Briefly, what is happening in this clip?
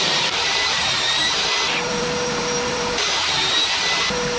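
DeWalt 10-inch table saw running and cutting MDF sheet: a steady whir with a thin whine, the sound changing abruptly a few times.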